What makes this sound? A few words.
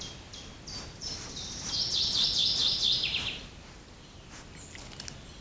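songbird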